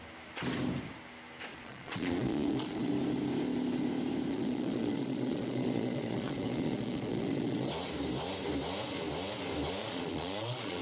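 Shindaiwa 230 brushcutter's small two-stroke engine pull-started with its rebuilt recoil starter: two short pulls, then it catches about two seconds in and runs steadily. Near the end its pitch rises and falls several times in quick succession as the throttle is worked.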